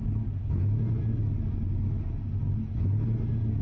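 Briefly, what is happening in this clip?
A vehicle engine idling, heard from inside the cab.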